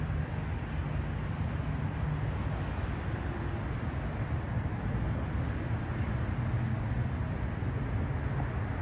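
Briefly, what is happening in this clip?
Steady low rumble of vehicle noise, with no clear start or stop.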